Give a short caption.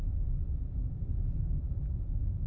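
Steady low rumble of a car driving on a paved road: engine and tyre noise.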